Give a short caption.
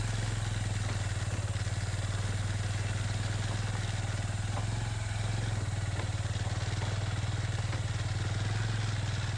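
Motorcycle engine running steadily while riding over a rough, rocky dirt track.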